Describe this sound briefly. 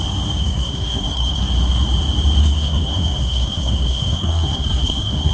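Cicadas droning: one steady, unbroken high-pitched note that holds level throughout.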